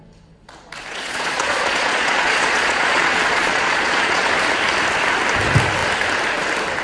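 The last notes of a school string orchestra die away, then the audience applauds for about seven seconds, thinning out near the end.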